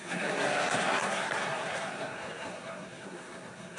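Audience laughing at a joke in a large hall, swelling in the first second and dying away, with a few sharp clicks near the start.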